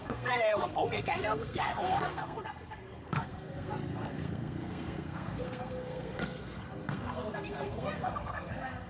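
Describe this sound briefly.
A volleyball being struck by players' hands and arms during a rally.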